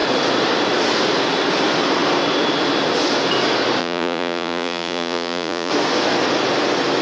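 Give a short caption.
Six-cavity plastic bottle blow moulding machine and its bottle conveyor line running, a steady, loud, even machine noise with a faint high whine held through it.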